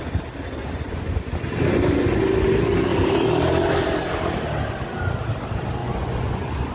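Motor scooter riding past close by: its engine note swells from about one and a half seconds in, is loudest around the middle, then fades, over steady low street noise.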